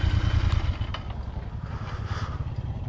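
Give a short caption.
Royal Enfield GT650 parallel-twin engine running at low speed, with a steady low exhaust pulse.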